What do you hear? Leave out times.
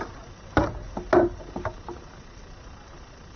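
Scattered knocks and clatter of gear being handled on a fishing kayak.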